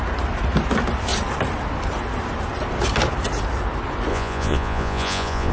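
A cardboard box being opened by hand and the plastic-wrapped part inside handled: scattered rustles, scrapes and crackles, with one sharper crackle about three seconds in, over a steady low rumble.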